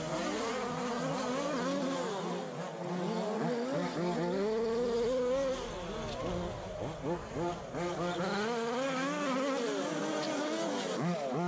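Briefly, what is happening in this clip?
Several radio-controlled short course trucks racing, their motors whining up and down in pitch as they speed up and slow down through the corners.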